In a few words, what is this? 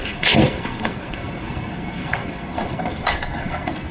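hand tools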